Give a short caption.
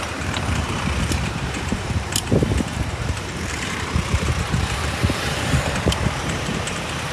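Road traffic driving along a busy avenue as a steady rumble.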